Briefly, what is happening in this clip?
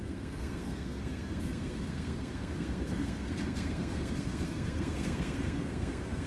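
Freight train cars rolling slowly past: a steady low rumble of steel wheels on the rails, with a few faint clicks from the wheels and couplers.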